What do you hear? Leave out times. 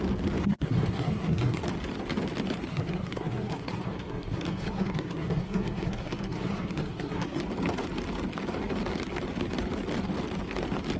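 Gentle rain falling steadily on a stationary car's roof and bonnet, heard from inside the car, with many small drop ticks.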